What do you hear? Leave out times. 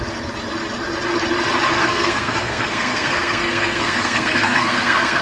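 Volvo FH truck with a long refrigerated trailer combination driving closer over a wet lot: a steady engine hum with a hiss of tyres on the wet surface.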